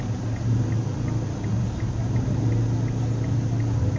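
Steady low engine and road hum heard inside a car in slow, stop-and-go traffic, with a faint regular ticking about three times a second.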